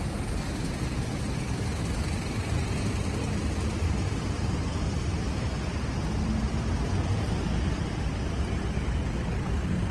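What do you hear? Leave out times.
Steady low rumble of city traffic and street noise.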